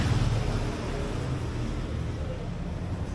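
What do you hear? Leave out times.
Street traffic: motorbikes and cars passing on a wet road, a steady engine hum with tyre hiss.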